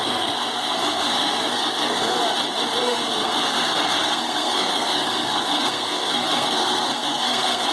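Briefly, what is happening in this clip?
Groundnut stripping machine running steadily, a constant mechanical drone from its turning bar drum as peanut plants are held against it to strip off the pods.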